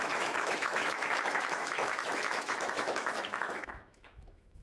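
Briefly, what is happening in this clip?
Audience applauding.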